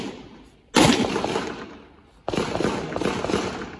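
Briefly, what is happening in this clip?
Handgun shots fired by a shooter moving through a practical-shooting stage: about ten sharp reports, singly and in quick pairs, each with a short echo.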